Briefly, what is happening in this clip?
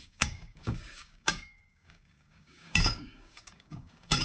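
Hand tools and a long steel breaker-bar pipe clinking and knocking against a seized Kawasaki 1500 four-stroke jet ski engine as its bolts are worked loose.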